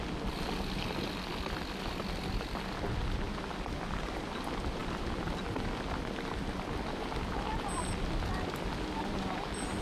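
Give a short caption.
Mountain bike rolling along a wet road: a steady hiss of tyres on the wet surface with wind on the microphone, broken by a few sharp knocks from bumps.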